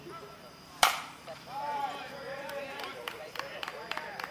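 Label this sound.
softball bat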